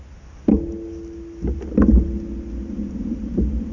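Hollow knocks on a plastic kayak hull: two sharp loud ones about a second and a half apart, each ringing on briefly, with a couple of lighter bumps. A low steady hum carries on after the second knock.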